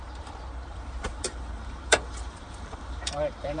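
A few sharp clicks and knocks as a fishing rod is handled, the loudest about two seconds in, over a steady low rumble. A man's voice starts near the end.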